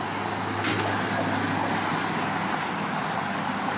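U-Haul box truck's engine running with a steady low hum as the truck pulls up to the curb, with a brief sharp click about half a second in.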